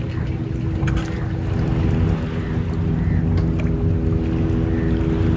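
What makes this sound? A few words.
boat engine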